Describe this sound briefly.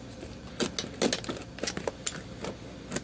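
Utility knife slicing through packing tape on a cardboard box, with the flaps crackling: an irregular run of sharp clicks and crackles.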